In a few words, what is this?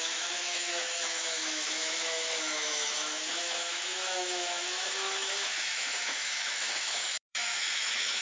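angle grinder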